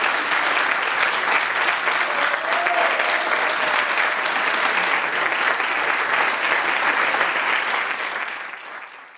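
Theatre audience applauding, dense steady clapping that fades away near the end.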